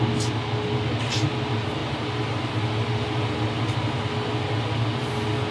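A steady low mechanical hum, with a few faint light clicks as a brass pipe fitting and a pipe wrench are handled at the wellhead.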